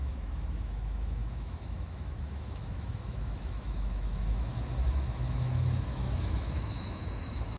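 Outdoor background sound: a steady high-pitched insect trill over a low rumble, cutting off suddenly near the end.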